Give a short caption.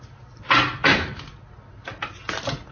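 Tarot deck being shuffled and handled at a table: light card flicks.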